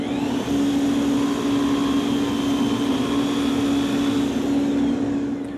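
A stationary woodworking milling machine runs steadily under dust extraction: a constant hum under an even rush of air. It fades away near the end.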